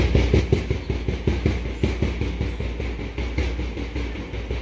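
Parade drums beating a quick, steady rhythm, about six strokes a second, that gradually fades.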